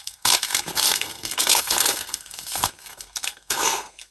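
Wrapper of a Panini Mosaic basketball card pack being torn open and crinkled: a dense run of rustling for about two and a half seconds, then a few scattered crinkles and one short rustle near the end.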